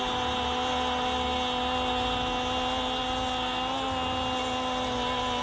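A football commentator holding one long, drawn-out cry of "Allah" at a steady high pitch for several seconds, celebrating a last-minute goal, over crowd noise.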